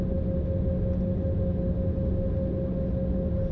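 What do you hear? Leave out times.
Cabin noise of an Embraer 190 taxiing on its GE CF34 turbofan engines: a steady drone with a constant mid-pitched whine over a low rumble.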